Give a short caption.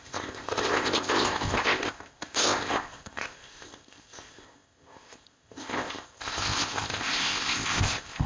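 Plastic packaging crinkling and rustling as groceries are unpacked by hand from an insulated delivery bag. It comes in several stretches with short gaps.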